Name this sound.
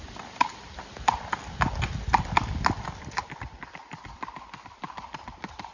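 horse hooves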